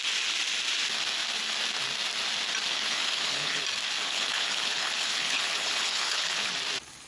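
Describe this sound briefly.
Food sizzling and frying hard in a hot pan, a steady hiss with a few sharp pops of spitting fat.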